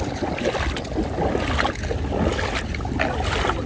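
Footsteps wading through ankle-deep seawater over a tidal mudflat, sloshing and splashing about once a second, with wind rumbling on the microphone.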